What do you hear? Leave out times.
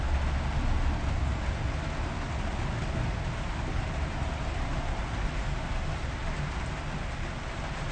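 Steady rain falling as an even hiss.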